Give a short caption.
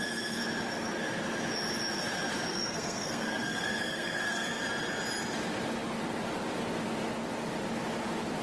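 Steady factory machinery noise with a constant hum from an LPG cylinder furnace and chain-conveyor line.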